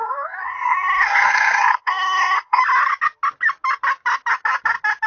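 Red junglefowl hen cackling: a long drawn-out note rising in pitch, a second shorter note, then a fast run of short clucks, about five a second.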